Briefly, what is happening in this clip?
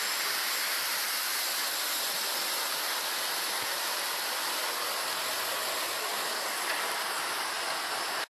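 Heavy rain pouring down on a flooded street, with water running.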